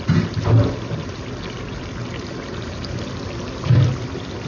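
Kofta gravy simmering in a non-stick pan, with a few short thumps as the wooden spatula and pan are handled: two near the start, the loudest about four seconds in and a smaller one just after.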